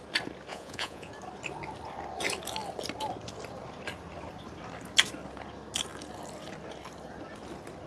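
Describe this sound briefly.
Close-up eating sounds of a man chewing milkfish and rice: wet chewing with many sharp mouth clicks and lip smacks.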